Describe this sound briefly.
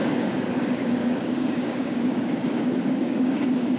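BNSF intermodal stack train rolling past, its cars' steel wheels running steadily on the rails with a continuous rumble and some clickety-clack.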